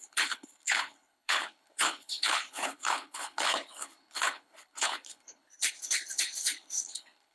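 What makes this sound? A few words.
salt grinder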